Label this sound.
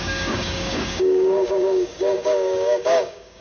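steam locomotive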